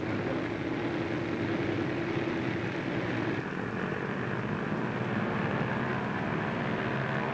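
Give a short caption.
B-17 Flying Fortress bombers' Wright Cyclone radial engines running in a steady drone as the four-engined planes taxi out.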